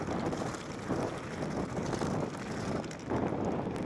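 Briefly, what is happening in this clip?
Wind rushing loudly over the microphone of a mountain bike descending a gravel track at about 28 mph, with the tyres rumbling over loose stones and many small ticks and rattles from the gravel.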